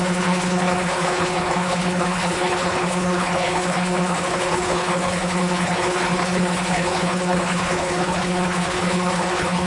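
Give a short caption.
DJI Mavic 2 Pro quadcopter's four motors and propellers in flight, heard from a camera mounted on the drone itself. They make a loud, steady hum at one even pitch with a layer of rushing noise, unchanged throughout.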